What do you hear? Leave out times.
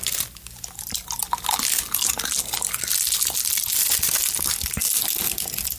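Close-up crinkling, tearing and crunching of edible oblate starch-film tape being peeled and chewed, a dense run of irregular crisp crackles.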